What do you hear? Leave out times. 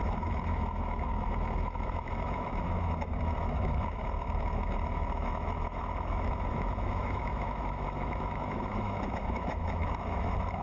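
Racing kart engine running hard on track, its revs rising and falling through the corners, with heavy wind buffeting on the camera microphone.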